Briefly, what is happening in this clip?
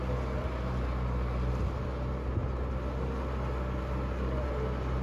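Engine of rice-harvesting machinery running steadily.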